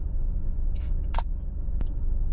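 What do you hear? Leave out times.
Steady low rumble of an idling truck engine heard from inside the cab.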